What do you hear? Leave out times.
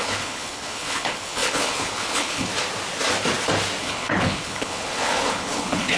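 A shoe being put on and laced: a string of short knocks and scuffs of its sole on the bare floor.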